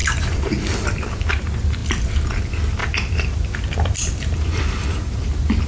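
Close-miked chewing and wet mouth sounds of someone eating fettuccine Alfredo, with light clicks from a fork working in the pasta on the plate, over a low steady hum. One sharper click stands out about two-thirds of the way through.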